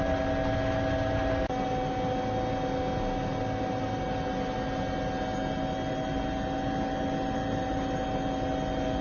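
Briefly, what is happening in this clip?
DJI Phantom quadcopter's motors and propellers giving a steady whine of several tones at once.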